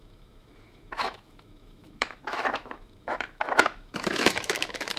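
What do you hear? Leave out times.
Plastic pieces of a Nina Ottosson Dog Hide N' Slide puzzle being slid and lifted by hand while treats are hidden in it: irregular short clacks and knocks.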